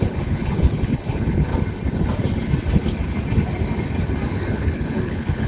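Passenger train sleeper coaches rolling past: a steady rumble of wheels on the rails with irregular knocks.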